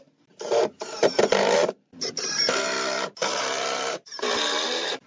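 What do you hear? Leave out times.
A pneumatic nail gun firing a string of sharp shots into wood.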